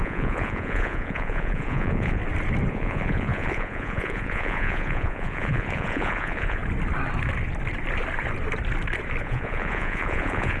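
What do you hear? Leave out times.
Seawater rushing and splashing around a surfboard close to a board-mounted action camera, as the surfer comes through broken whitewater and paddles by hand.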